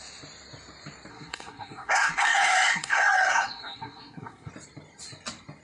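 A rooster crowing once, starting about two seconds in and lasting under two seconds, with the pitch falling at the end.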